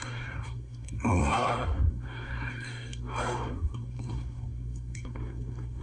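A man blowing and sighing hard through his mouth, about five breathy exhales and gasps with the loudest about a second in, fighting the burn of Thor's Hammer hot sauce.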